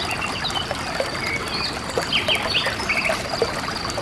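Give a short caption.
River water flowing over rocks, with a steady high-pitched trill and scattered short chirping calls of wildlife.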